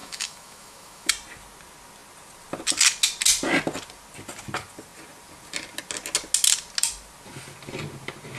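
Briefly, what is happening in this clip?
3D-printed PLA plastic parts being handled and fitted together by hand.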